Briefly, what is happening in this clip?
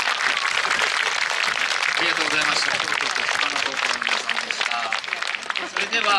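Audience applauding.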